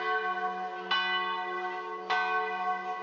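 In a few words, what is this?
church bell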